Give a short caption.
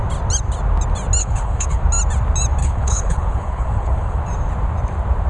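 Squeaker in a dog toy squeaked over and over as a terrier bites down on it.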